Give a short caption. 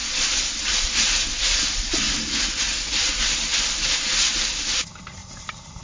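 Leafy greens frying in an aluminium kadai, with a steady sizzle.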